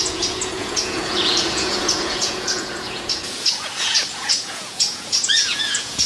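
Forest wildlife ambience: a short high chirp repeating evenly about three times a second, with a few brief whistled bird calls about five and a half seconds in. A faint low steady hum sits underneath for the first half.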